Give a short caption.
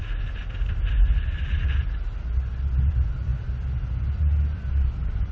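Wind buffeting a microphone high on a skyscraper rooftop.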